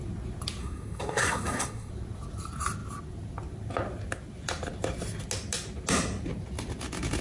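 Hands handling a plastic LED bulb in its plastic lamp holder: a brief rustle about a second in, then about six sharp plastic clicks and taps over the next two seconds, the last the loudest.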